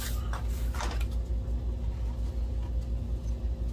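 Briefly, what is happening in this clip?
Scattered light clicks and taps of plastic parts and wiring being handled inside an opened DLP projector.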